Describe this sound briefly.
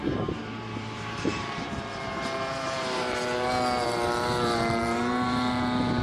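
Seagull Models Lazer 200 RC plane's engine and propeller running in flight, its pitch rising and falling through the manoeuvres. The engine mount is vibrating loose, leaving the spinner hanging low.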